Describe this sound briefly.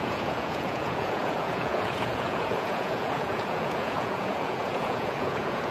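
Fast-flowing river rapids rushing steadily past, an even wash of water noise that does not change.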